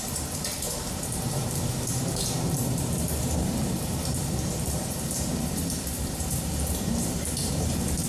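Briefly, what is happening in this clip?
Rain sound in a stage dance's soundtrack.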